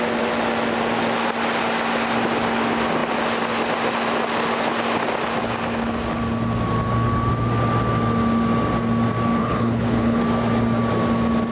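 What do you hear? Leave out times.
Light aircraft piston engine and propeller droning steadily with wind rush.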